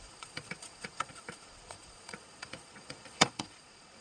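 Butter crackling in a frying pan under a quesadilla, a steady scatter of small pops. About three seconds in, two sharp clacks as a plastic spatula is set down on a plastic plate.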